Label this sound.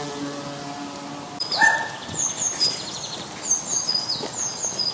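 bumblebee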